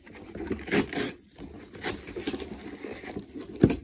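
Cardboard toy box being handled and its end flap pried open: irregular scraping, rustling and tearing of cardboard, with a dull knock near the end.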